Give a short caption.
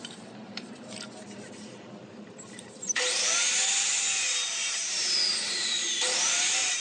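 Electric miter saw cutting through a hardwood board.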